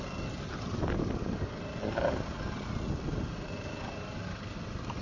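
Wind buffeting the microphone and waves splashing against the hull of a small wooden fishing boat in choppy sea, a steady low rumble throughout.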